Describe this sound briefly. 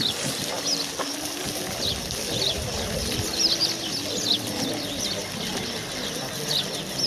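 Small birds chirping in quick high twitters throughout, over a steady faint hiss.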